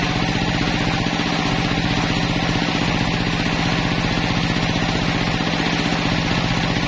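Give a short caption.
Homemade circular sawmill running at a steady pitch, its large spinning blade ripping lengthwise through a log.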